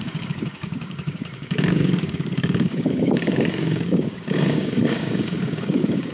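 Kawasaki KLX110 dirt bike's small single-cylinder four-stroke engine running as it is ridden around, revving up and easing off several times. A single sharp click sounds about three seconds in.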